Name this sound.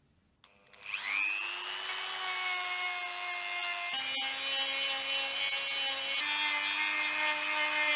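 rotary tool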